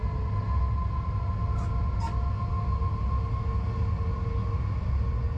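Driver's cab of a class 187 (Bombardier TRAXX) electric locomotive under way: a steady heavy rumble from the running gear, with several steady whining tones from the traction equipment. Two short clicks come a little after one and a half seconds in.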